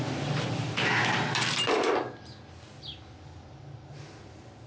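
Rustling and clicking from handling a phone and clothing, loud for about a second, as the phone is lowered from the ear. Then a quiet room with a low hum and a few faint short squeaks.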